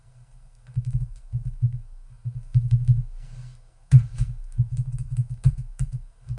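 Typing on a computer keyboard: a run of irregular key clicks, each with a dull low thud, starting about half a second in.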